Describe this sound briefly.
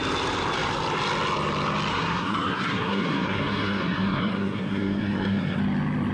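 Supermarine Spitfire's V12 piston engine running steadily during a display pass, its pitch slowly shifting as the aircraft banks and turns.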